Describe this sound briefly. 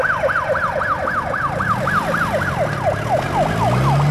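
Ambulance siren in a fast yelp.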